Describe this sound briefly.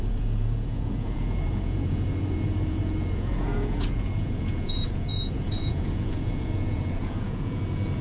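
Tractor engine running steadily under load, heard from inside the cab, driving a batwing rotary cutter through pasture grass.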